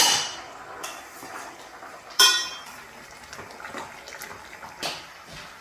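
Stainless steel cookware clanking: the pressure cooker's lid and weight being set in place, then a steel ladle knocking against a steel pot while stirring. A few sharp clanks, one about two seconds in ringing briefly.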